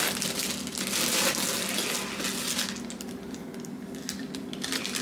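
Packaging crinkling and rustling as an item is handled and unwrapped. It is loudest in the first moment, then fades to faint rustles and an occasional light tick.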